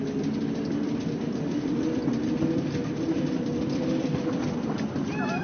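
Plastic car-shaped shopping cart rolling fast over a smooth store floor: a steady rumbling hum from its wheels with faint regular clicks. Near the end a brief high wavering tone cuts in.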